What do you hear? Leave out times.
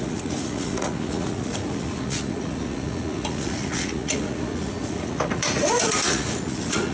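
DeWalt compound miter saw being set back to its square angles by hand: scattered clicks and knocks of the saw head, table and locks being moved and clamped.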